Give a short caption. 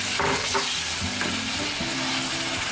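Chicken giblets sizzling as they are stir-fried in hot oil in a stainless steel pan.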